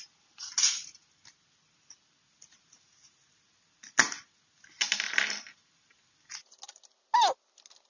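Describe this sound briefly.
Irregular crunching and crinkling as a Kinder Surprise chocolate egg is broken apart and its foil and paper handled.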